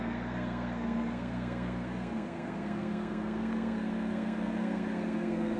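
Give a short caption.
Off-road truck engine running under load.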